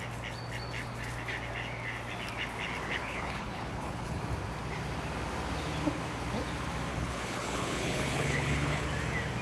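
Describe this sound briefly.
Mallard ducks quacking in short bursts over a steady low background hum.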